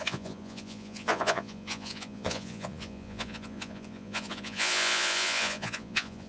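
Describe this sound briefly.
Cordless ratchet spinning E12 Torx bolts out of the oil cooler in four short runs.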